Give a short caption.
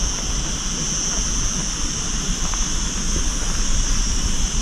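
Steady, high-pitched chorus of crickets, with scattered short clicks and rustles.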